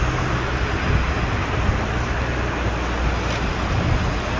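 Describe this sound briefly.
Car driving on a city street: a steady low rumble of engine and tyre noise, with wind buffeting the microphone.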